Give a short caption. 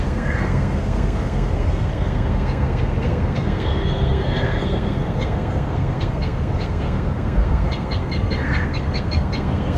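Tailorbird calling: a few short high whistles.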